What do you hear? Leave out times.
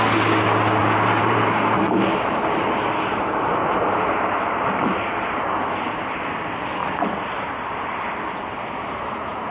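Cars passing on the road alongside, each swelling and fading over steady traffic noise.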